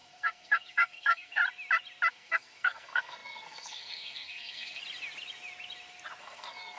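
A turkey calling: a run of about eleven sharp notes, three or four a second, lasting about three seconds. Songbirds chirp and sing throughout.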